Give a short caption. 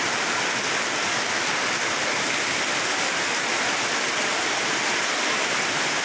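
Heavy rain pouring steadily onto concrete and gravel ground, an even rushing hiss that never lets up.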